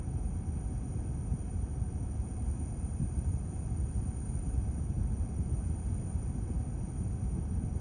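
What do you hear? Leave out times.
Steady low rumble inside a car standing at a red light: the idling engine and cabin noise, even throughout, with a faint steady high-pitched whine above it.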